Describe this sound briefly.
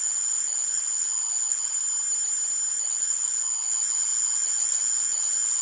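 A loud, steady high-pitched whine over hiss, holding one pitch without change.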